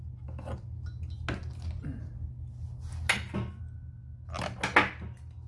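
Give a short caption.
Metal parts of a brush cutter clinking and knocking as the clutch assembly is handled and fitted back onto the engine: scattered sharp clicks.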